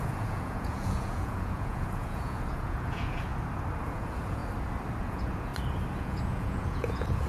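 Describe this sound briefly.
Wind buffeting the phone microphone with a steady low rumble.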